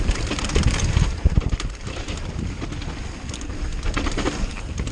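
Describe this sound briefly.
Downhill mountain bike descending a rocky dirt trail: wind buffeting the microphone, tyres rolling over loose dirt and stones, and the bike rattling with frequent sharp clicks and knocks.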